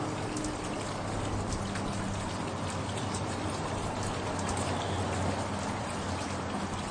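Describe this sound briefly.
Small fountain splashing and trickling steadily, with many small droplet splashes.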